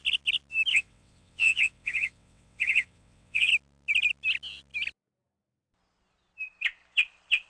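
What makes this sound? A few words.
bird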